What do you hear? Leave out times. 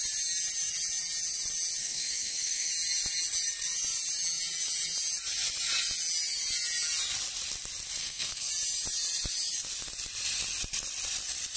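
Stick (shielded metal) arc welding with an E6013 electrode.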